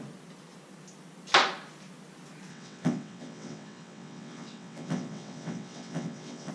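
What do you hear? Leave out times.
Dishes and kitchen utensils being handled on a counter: about a dozen separate clinks and knocks at irregular intervals.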